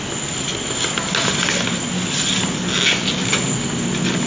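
Sheet of paper being handled and folded by hand: a few faint rustles and crease clicks, over a steady high-pitched tone in the background.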